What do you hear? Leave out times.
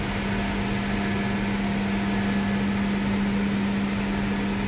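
A steady low hum over an even hiss of room noise.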